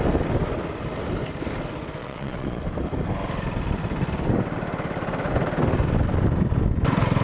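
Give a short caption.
Motorcycle engine running at low speed on a rough dirt track, with wind noise on the microphone.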